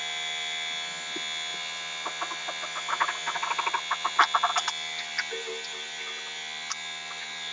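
Steady electrical hum of workshop machinery, with bursts of crinkling and rustling as a leather jacket is handled and folded, busiest between about one and a half and four and a half seconds in.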